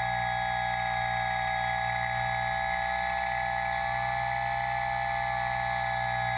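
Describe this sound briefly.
Steady high whine of a radio-controlled aircraft's motors and propellers, heard close from its onboard GoPro camera. The pitch shifts slightly now and then, over a low rumble.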